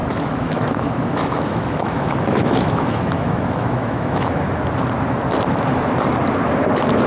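Footsteps crunching on gravel, irregular short crunches over a steady background of city traffic noise.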